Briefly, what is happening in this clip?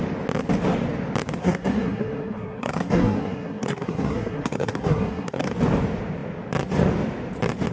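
Daytime fireworks barrage.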